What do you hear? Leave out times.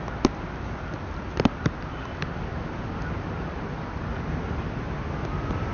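Steady wash of wet-road traffic noise from the highway below.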